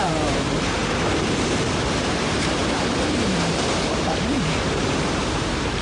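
Steady wash of sea surf on the shore, with a few faint falling calls near the start and in the middle.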